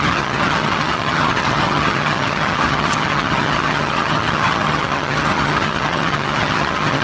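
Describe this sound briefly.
Steady, unbroken hiss of background noise with no distinct events, only a few faint ticks.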